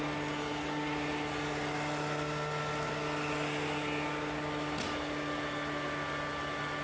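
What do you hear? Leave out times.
Philips SmartPro Active robot vacuum cleaner running with its suction fan on the raised power setting: a steady whirr with a hum, slightly louder than its normal setting.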